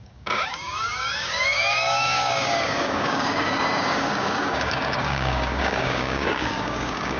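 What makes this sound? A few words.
RC plane motor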